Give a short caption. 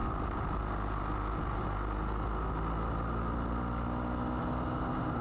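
500 mini sprint's 500 cc engine at racing speed, heard onboard.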